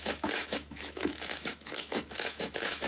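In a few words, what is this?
slime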